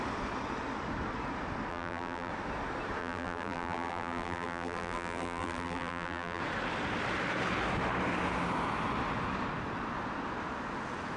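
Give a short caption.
Road traffic: vehicles passing close by one after another, each pass swelling and fading over engine and tyre noise.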